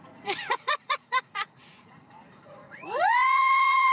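A short burst of laughter, then about three seconds in a loud scream that rises in pitch and holds high for about a second before breaking off.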